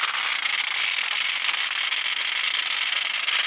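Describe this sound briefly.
Many Hexbug vibrating robot toys running at once, a dense steady rattle of their legs buzzing over the plastic habitat and tracks.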